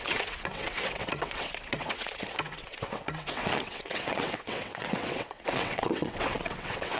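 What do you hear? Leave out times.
Firewood being split with a heavy axe on a chopping block and the split pieces handled: a run of sharp wooden knocks and cracks, irregularly spaced.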